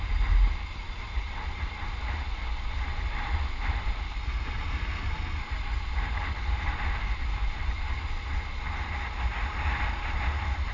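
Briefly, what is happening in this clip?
Wind buffeting the microphone of a GoPro helmet camera on a moving road bike.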